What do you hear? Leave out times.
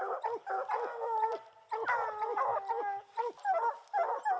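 A pack of bear hounds barking treed at a black bear up a tree: a continuous, overlapping chorus of quick chop barks with longer drawn-out bawls mixed in.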